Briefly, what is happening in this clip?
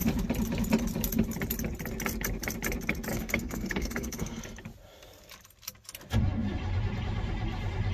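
1978 Chevrolet C10's 350 V8 being cranked over and over by its starter without starting, fuel not yet drawn up to the carburettor after months of sitting.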